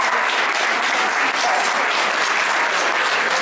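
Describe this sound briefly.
Audience applauding steadily, with clapping from close to the microphone.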